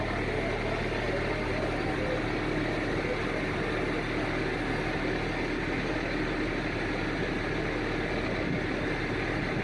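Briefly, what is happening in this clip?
Heavy diesel engine of the lifting crane or truck running steadily under a steady hum.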